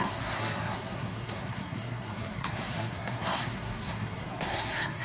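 Metal spoon stirring and scraping a thick semolina and sugar-syrup halwa around an aluminium pan, kept moving so that lumps don't form. The spoon clinks sharply against the pan twice, about two and a half and four and a half seconds in, over a steady low hum.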